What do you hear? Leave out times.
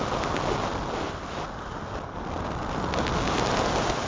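Wind noise from the airflow buffeting the microphone of a small camera carried on an unpowered EPP foam flying-wing glider as it slope soars: a loud, steady rush that swells and eases, dipping briefly several times.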